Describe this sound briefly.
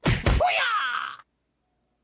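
A cardboard shipping box being handled and its flaps opened, with papery rustling and crackling.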